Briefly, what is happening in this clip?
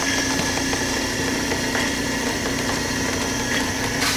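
Vintage Atlas 42B bench drill press, fitted with a prototype speed reducer, running with a steady motor hum.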